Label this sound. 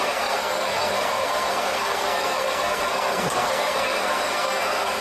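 water pump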